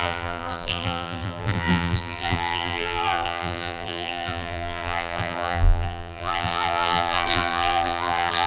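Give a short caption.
On-court sound of a basketball game in a large gym: the ball bouncing on the hardwood, sneakers squeaking and players calling out.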